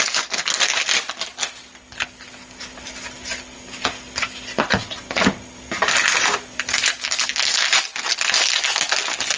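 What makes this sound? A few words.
card pack wrapper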